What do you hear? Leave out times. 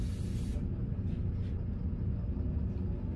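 Cabin sound of a LiAZ 5292.22-01 city bus on the move: its MAN E0836 compressed-natural-gas engine runs with a steady low rumble. Over the rumble, a faint whine rises and falls in pitch.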